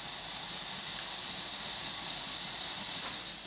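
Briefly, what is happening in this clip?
Two small ground fountain fireworks (Helios Feuerwerk 'Geisterlichter', one green, one red) hissing as they spray sparks.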